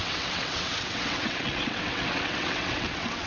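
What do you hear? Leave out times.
Fast-flowing floodwater rushing and churning, a steady rush of water noise.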